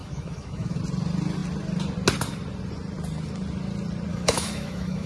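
Cricket bats striking tossed practice balls: two sharp knocks about two seconds apart, and a fainter one just after, over a steady low hum.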